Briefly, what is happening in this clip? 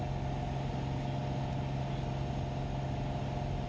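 Single-engine light aircraft's engine and propeller running steadily in flight: a constant low hum that holds the same pitch throughout.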